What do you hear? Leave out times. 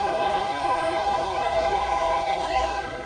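Diesel locomotive air horn on a BNSF GE AC44CW sounding the grade-crossing signal as a chord.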